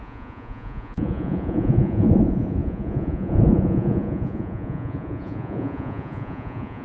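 Thunder rumbling over a steady background hiss. The rumble comes in suddenly about a second in, rolls in two swells, fades, and cuts off suddenly near the end.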